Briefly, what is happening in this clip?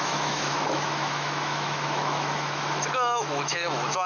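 The Honda City's 1.5-litre i-VTEC four-cylinder heard from inside the cabin, pulling steadily under tyre and road noise.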